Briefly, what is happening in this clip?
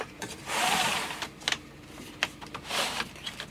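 Hinged acrylic Arctic Tern van window being closed and its blind drawn.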